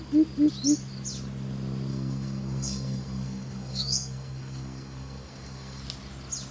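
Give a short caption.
Coucal giving its deep hooting call.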